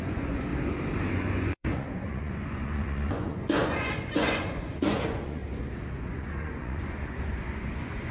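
Steady low engine rumble, with three sharp knocks about two-thirds of a second apart near the middle.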